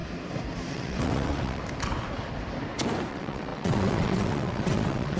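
Aerial firework shells bursting in a series of about seven booms, each trailing off in a low rumble, coming faster in the second half.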